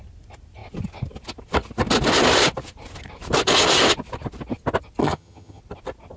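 Small clicks and taps of 3D-printed parts and a glue bottle being handled on a workbench, with two short scratchy bursts about one and a half and three seconds in.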